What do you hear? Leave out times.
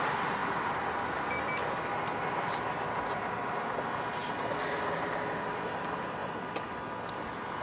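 Highway traffic noise: a steady rush of vehicles and road noise, with a few faint clicks and knocks.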